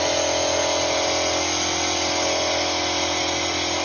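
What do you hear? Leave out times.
A machine runs steadily throughout, a constant motor hum made of several steady tones.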